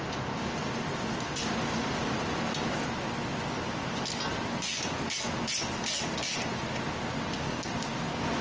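Hand ratchet wrench clicking while a brake line bracket bolt is run in on a front strut. A few scattered clicks, then a run of about seven clicks over two seconds a little past the middle.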